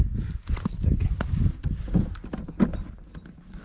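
Camera handling noise: irregular knocks and rustling on the microphone as the camera is picked up and turned around. It grows quieter in the last second or so.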